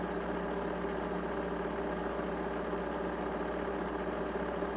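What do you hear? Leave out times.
A steady mechanical hum at one unchanging pitch, with a low rumble beneath it and no change in speed or loudness.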